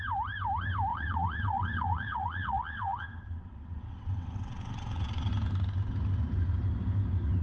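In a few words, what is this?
siren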